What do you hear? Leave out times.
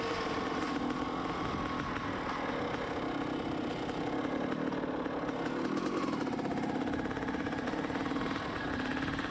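Honda CR500R's two-stroke single-cylinder engine running while the bike is ridden on the street, its pitch shifting a little with the throttle.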